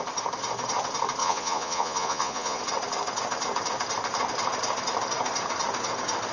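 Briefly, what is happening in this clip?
Mamod SP8 "James Watt" model steam beam engine running steadily on a very small regulator opening, giving a fast, even mechanical beat.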